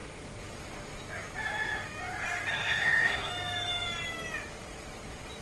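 A rooster crowing once, a single long crow beginning about a second in and lasting around three seconds, heard faintly in the background.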